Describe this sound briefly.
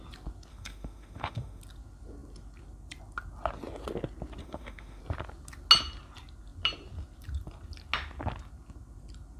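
Close-miked eating sounds: chewing milk-soaked chocolate layer cake.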